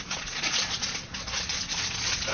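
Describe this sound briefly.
Crinkling and rustling of a blind-box toy's inner wrapper as it is unwrapped by hand.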